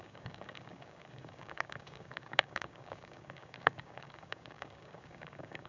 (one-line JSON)
{"title": "Spathyphyllum, Riga Botanical Gardensl", "date": "2011-09-09 12:13:00", "description": "Plant recording made for White Night, Riga 2011.", "latitude": "56.95", "longitude": "24.06", "altitude": "12", "timezone": "Europe/Riga"}